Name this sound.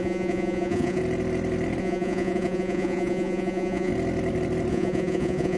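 outboard motor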